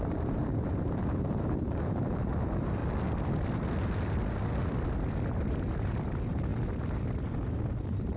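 Loud, steady wind rush and buffeting on the microphone of a KTM 1290 Super Adventure R adventure motorcycle riding at speed, with the bike's engine and tyre noise running beneath.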